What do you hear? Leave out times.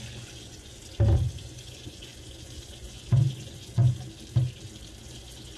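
Water running from a tap into a stainless steel sink.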